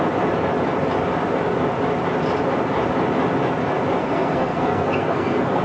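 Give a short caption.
DSB class MH diesel locomotive running along the track, heard from inside its cab: a steady, unbroken noise of engine and wheels on rail.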